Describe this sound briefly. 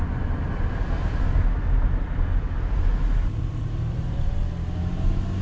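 A car driving slowly, heard from inside the cabin: a steady low rumble of engine and tyre noise.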